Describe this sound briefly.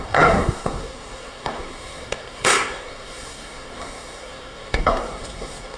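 Hands handling a small plastic RC skid-steer loader model on a wooden tabletop: scattered knocks and clicks of its parts and of the model being set down.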